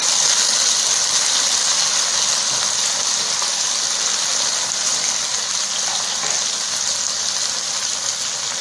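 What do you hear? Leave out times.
Cut okra frying in hot oil in a kadai.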